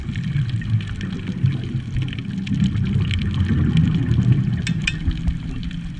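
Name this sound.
scuba bubbles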